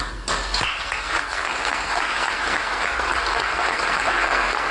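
Audience applauding: many hands clapping together, starting about half a second in.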